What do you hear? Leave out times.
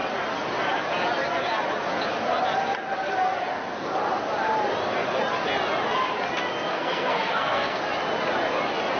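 Many spectators' voices chattering and shouting at once in an indoor pool hall, cheering on swimmers in a race, with no single voice standing out.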